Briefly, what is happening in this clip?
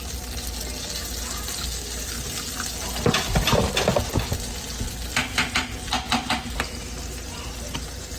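Eggs frying in a nonstick skillet, a steady sizzle, broken by sharp taps and clicks.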